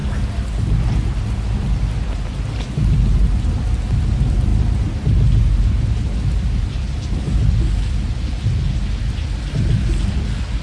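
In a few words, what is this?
rain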